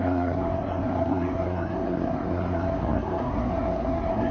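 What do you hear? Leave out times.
Interior of a SEPTA Market-Frankford Line Adtranz M4 subway car in motion: a steady rumble of the car running on the rails, with a constant whine held at one pitch.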